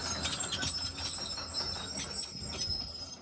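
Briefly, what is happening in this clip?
Cat 320 hydraulic excavator forcing its bucket through brush and small trees.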